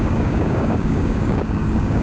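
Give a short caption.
Loud, steady rush of wind buffeting the microphone, with the road and engine noise of the moving vehicle underneath.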